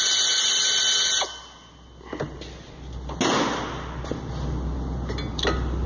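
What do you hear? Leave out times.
Pneumatic air ratchet with a 7 mm hex bit running to unscrew the brake caliper bolts.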